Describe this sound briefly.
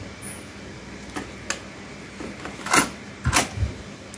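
Mechanical clicks and clacks from a Sony TC-K77R cassette deck being handled, as the cassette door is closed on a tape and the transport buttons are pressed.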